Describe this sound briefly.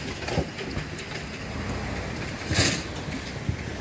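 Wind buffeting the microphone in irregular low thumps, over the low rumble of a distant freight train approaching.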